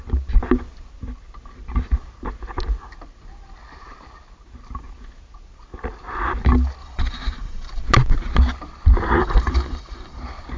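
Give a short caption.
Irregular knocks, taps and scrapes on a small outrigger boat's hull as a fishing hand line is hauled in by hand.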